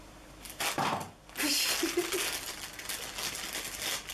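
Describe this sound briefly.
A blind box being opened.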